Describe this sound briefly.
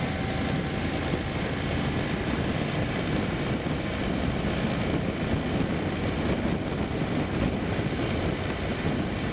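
Vehicle on the move along a road: an engine running steadily under a constant rush of wind and road noise, with a faint steady whine on top.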